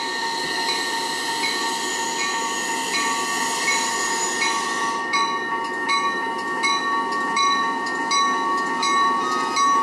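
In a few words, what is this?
crossing bell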